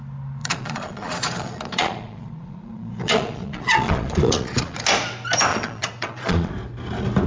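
Barn door being shut and latched by hand: a metal ring-handle latch and a steel bar clank and knock repeatedly against the wood and metal siding, over a steady low hum.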